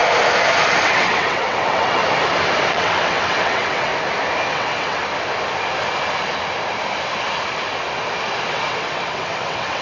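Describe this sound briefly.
Passenger train passing: a red SBB electric locomotive hauling ÖBB coaches.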